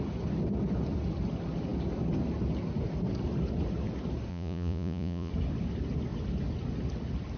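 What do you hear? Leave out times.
A long roll of thunder.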